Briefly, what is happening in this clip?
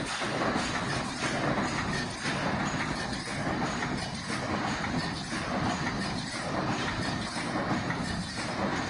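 Automatic wire mesh panel welding machine running, its welding heads and mesh feed clattering in a regular beat as it spot-welds the mesh.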